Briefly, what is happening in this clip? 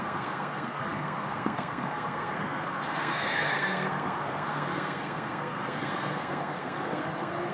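Small birds chirping faintly now and then, short high chirps, over a steady background hiss, with a few light ticks.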